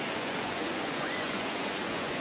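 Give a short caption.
Steady wash of surf breaking and running up a shallow beach, with faint voices of a crowd of bathers in the background.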